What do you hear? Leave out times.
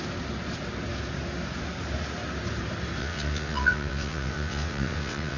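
Busy street ambience.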